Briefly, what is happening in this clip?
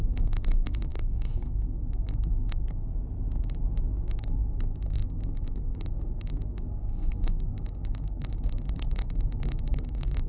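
Road noise inside a moving car: a loud, steady low rumble of tyres and engine.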